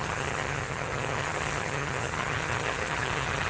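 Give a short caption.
Lighted fountain's water jets splashing steadily into the basin, a continuous rushing sound.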